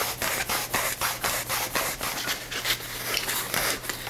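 Christmas light strands rustling and scraping as they are wound around a foam tube, in a quick run of rubbing strokes about four a second.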